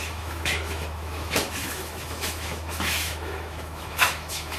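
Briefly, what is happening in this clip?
Sparring footwork and contact: sneakers shuffling and scuffing on a concrete floor, clothing brushing, and a few sharp slaps or knocks of hands and arms meeting.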